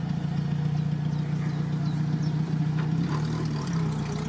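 Off-road vehicle engine idling steadily, its pitch wavering slightly late on.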